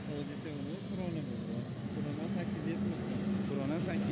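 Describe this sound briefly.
Heavy dump truck's engine running as it drives past on the road.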